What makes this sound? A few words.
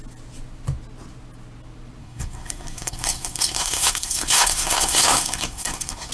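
card pack wrapper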